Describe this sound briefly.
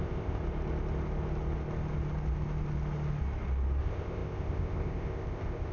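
Honda PCX160 scooter's single-cylinder four-stroke engine running under way, its note dropping and rising several times as the throttle opens and closes.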